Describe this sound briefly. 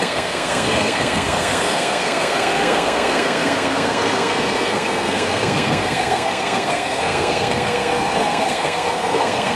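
Train running past on the track: a steady, loud rolling noise of wheels on rail throughout.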